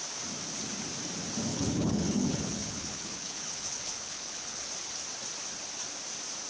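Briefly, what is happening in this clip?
Steady rain hiss.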